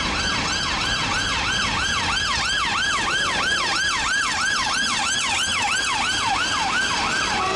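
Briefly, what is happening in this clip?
Emergency vehicle siren sounding in city traffic.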